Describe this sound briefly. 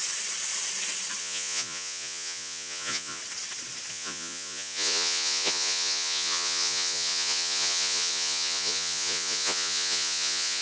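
Pork belly sizzling on a cast-iron cauldron-lid griddle.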